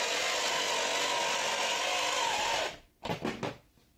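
Brushless outrunner motor and 3D-printed plastic reduction gearbox of a model locomotive running steadily, a faint mechanical whir that stops abruptly a little under three seconds in. A few short clicks follow.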